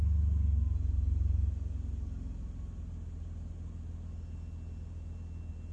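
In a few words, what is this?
car engine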